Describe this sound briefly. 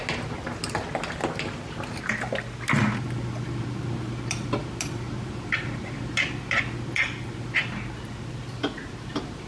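A metal utensil tapping and clinking against a glass measuring beaker while beaten egg and chopped enoki mushrooms are mixed, in a fast run of light taps.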